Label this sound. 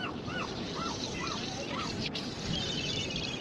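bird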